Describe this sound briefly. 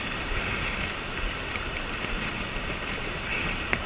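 Shallow mountain stream rushing over rocks, a steady wash of water.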